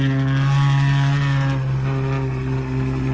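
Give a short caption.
Ferrari 812's V12 idling steadily.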